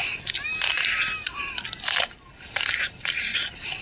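Close-up crunching and chewing of a mouthful of raw corn kernels bitten from the cob, with crisp crunches about a second in and again around two and three seconds.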